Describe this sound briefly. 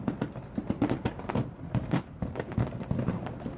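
Fireworks display: a long run of sharp bangs from shells bursting, irregularly spaced, sometimes several in quick succession.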